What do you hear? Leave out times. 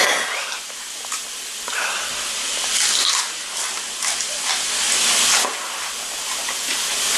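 A man chewing bird's eye chillies close to the microphone: wet mouth noises with small scattered clicks.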